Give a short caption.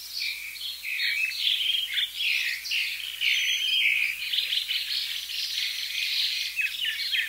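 Small birds chirping and twittering in a busy chorus of rapid short notes.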